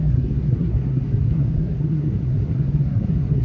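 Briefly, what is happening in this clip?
Steady low cabin rumble of an Airbus A380-800 in flight, the even drone of engines and airflow heard from inside the passenger cabin.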